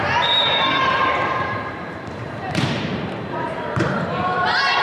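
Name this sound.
volleyball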